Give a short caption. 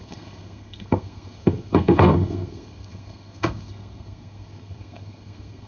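Handling sounds on a plastic-sheeted worktable as a paint cup with a wooden stirring stick is set down and a painted canvas is turned.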